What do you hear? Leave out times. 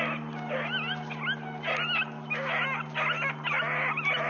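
Two beagles baying in short, high yelping calls that overlap, the sound of hounds giving tongue on a rabbit's trail.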